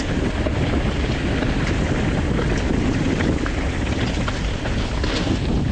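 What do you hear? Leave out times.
Wind buffeting the microphone of a camera riding along on a moving mountain bike: a loud, steady low rumble, with scattered short clicks and rattles from the bike over the trail.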